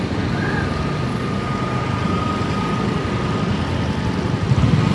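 Road traffic passing on a highway: steady engine and tyre noise of cars and scooters, with a nearer vehicle's low engine rumble growing louder near the end.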